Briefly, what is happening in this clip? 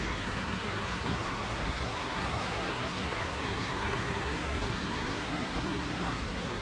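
Steady rush of a small river cascading over rocks.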